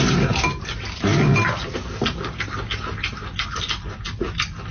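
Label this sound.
eating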